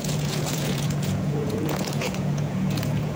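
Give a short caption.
Plastic snack wrappers crinkling faintly as they are handled.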